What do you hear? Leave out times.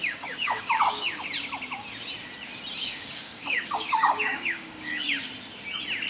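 Tropical bird chorus with the yellow oriole among many other species: dense overlapping chirps and quick falling whistles.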